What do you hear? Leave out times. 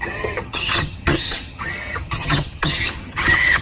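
Servo-driven grippers of a 3D-printed Otvinta Rubik's Cube solving robot gripping and turning the cube through its solving moves.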